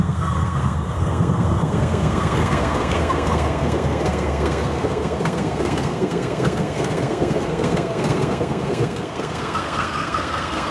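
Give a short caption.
Diesel-electric locomotive running with its train of passenger carriages, a heavy low rumble as it comes past.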